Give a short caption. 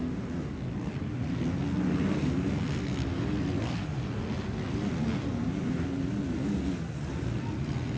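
Motocross bikes racing on a dirt track, their engines revving up and down as they accelerate and shift, one after another.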